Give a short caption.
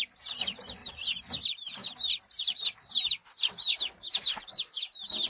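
Cobb 500 broiler chicks peeping nonstop.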